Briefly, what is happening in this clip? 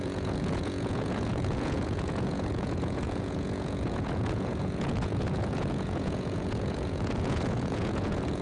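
Engine of a moving road vehicle running steadily.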